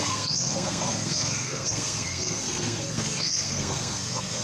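A series of short, high-pitched rising chirps, one about every half second to a second.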